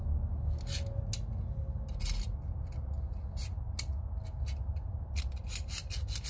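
Knipex pliers wrench being worked in the hand: a series of sharp metallic clicks, singly and in quick clusters, as its adjustable jaw is opened, closed and reset. A low steady hum runs underneath.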